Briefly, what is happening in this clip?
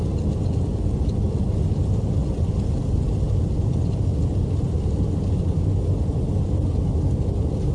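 Steady low rumble of outdoor background noise, with no distinct individual sounds.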